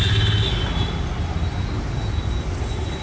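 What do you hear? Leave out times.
Steady low background rumble.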